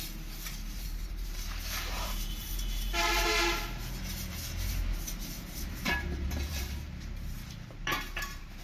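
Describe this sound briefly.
Low rumble of passing traffic.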